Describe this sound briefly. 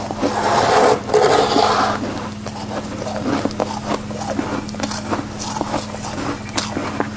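Metal spoon scraping and scooping frost from the inside walls of a chest freezer.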